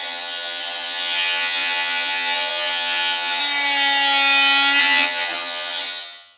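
Porter-Cable oscillating multi-tool with a Rockwell universal-fit blade switching on with a steady buzz and plunge-cutting into a wooden board, louder as the blade bites into the wood. It is switched off and winds down, dropping slightly in pitch, and stops near the end.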